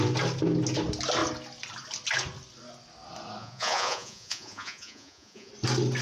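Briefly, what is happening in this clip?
Hands splashing and scooping through shallow water on a tiled floor while grabbing fish, in irregular splashes.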